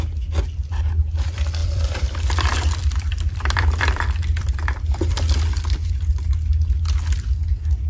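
Plastic deli cup being shaken and tapped out over a plastic tub, with loose substrate and red runner roaches pattering and rustling onto cardboard egg flats in irregular bursts. A steady low hum runs underneath.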